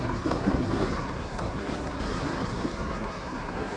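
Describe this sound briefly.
Sea waves washing and breaking against the rocky shoreline, swelling and easing several times, with wind buffeting the microphone.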